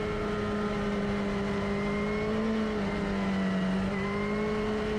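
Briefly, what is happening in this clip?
Suzuki GSX-R1000 K1's inline-four engine heard while riding, its pitch rising and falling with the throttle and jumping suddenly several times at gear changes, over wind and road noise.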